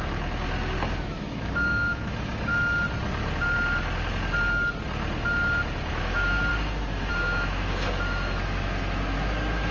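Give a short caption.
Heavy machine's diesel engine working, its revs rising and falling.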